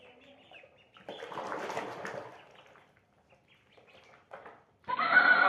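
Ducklings peeping and paddling in a plastic basin of water. Faint peeps at first, then a burst of splashing about a second in that lasts about a second. Much louder peeping cuts in suddenly near the end.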